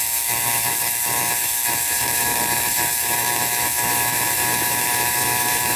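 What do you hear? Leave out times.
An 80cc Wildcat PK80 two-stroke motorized-bicycle engine running under way at a steady, high buzz.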